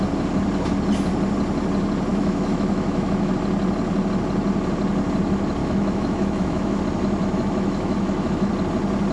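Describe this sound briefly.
Caterpillar C13 ACERT diesel engine of a 2009 NABI transit bus running.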